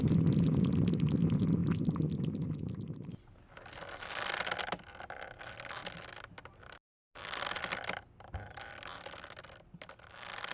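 Milk boiling over in a steel pot on a gas burner, bubbling and sizzling with a dense crackle. After about three seconds it drops to quieter bursts of crackle with short silences between them.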